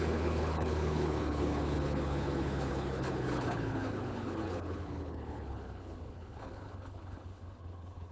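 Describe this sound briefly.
Polaris RZR S side-by-side engine driving on a road, picked up by a microphone on the hood.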